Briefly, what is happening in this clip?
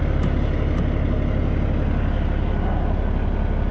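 Semi truck's diesel engine idling steadily.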